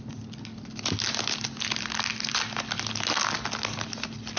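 A trading card pack's wrapper being torn open and crumpled in the hands, a dense run of crackling and rustling.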